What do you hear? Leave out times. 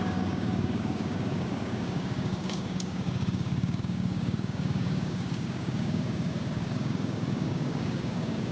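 A motor vehicle's engine running.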